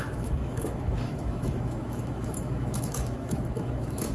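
Costume jewelry being handled and picked through, giving light, scattered metallic clicks and clinks, about half a dozen over a few seconds, over a faint steady room hum.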